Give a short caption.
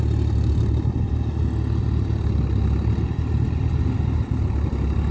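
John Deere tractor's diesel engine running steadily as it works a flooded paddy field on cage wheels.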